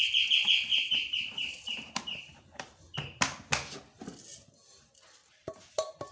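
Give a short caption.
Sugar poured from a steel cup onto rice in an aluminium pot, with scattered clicks and taps of the cup against the pot.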